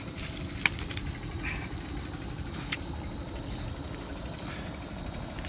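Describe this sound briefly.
An insect droning at one steady high pitch, over a low rumble.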